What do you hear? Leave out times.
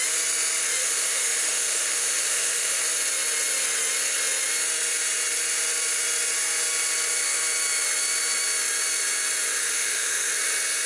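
Stihl MSA 200 battery-powered chainsaw cutting through a large oak log: a steady electric motor whine over the noise of the chain in the wood, its pitch sagging slightly now and then under load.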